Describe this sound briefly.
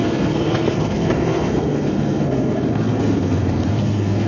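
Off-road vehicle engine running continuously.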